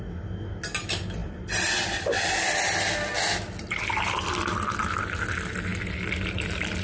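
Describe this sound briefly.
Just-boiled water being poured into a glass tumbler.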